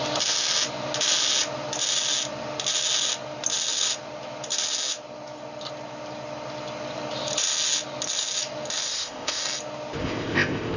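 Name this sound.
arc welder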